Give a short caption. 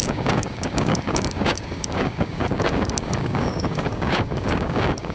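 Wind buffeting the microphone of a camera on a moving bicycle, with frequent irregular clicks and rattles as the bike runs over the road.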